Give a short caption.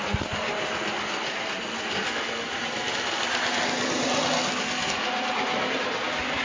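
Hornby R852 Ivatt Class 2 model locomotive running at full speed: the steady whir of its small X03 electric motor and its wheels running over the track.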